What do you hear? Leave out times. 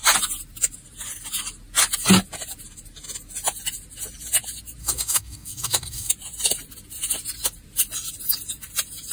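Hands handling and cutting a paper plate: the card rustles and crunches as curved strips are pressed down and scissors snip through it, with a few sharp clicks.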